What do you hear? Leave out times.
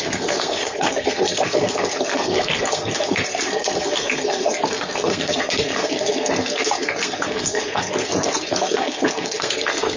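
A pot of thick bitter leaf soup boiling, a steady bubbling with many small pops.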